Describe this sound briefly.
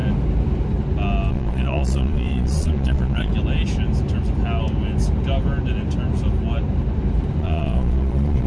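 Steady drone of road and engine noise inside a moving semi-truck's sleeper cab, with a man's voice talking over it.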